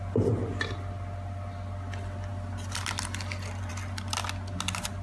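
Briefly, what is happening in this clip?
Scattered clicks and knocks of a metal baking tray and a plastic container as cake batter is poured and spread in the tray.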